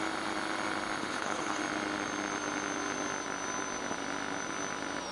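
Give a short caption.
Old Dyson vacuum cleaner's brushed motor running with a steady high whine.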